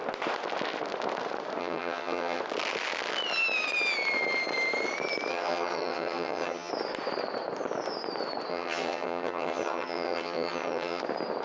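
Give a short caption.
Midnight New Year's fireworks: a dense, continuous crackle of firecrackers and bangs.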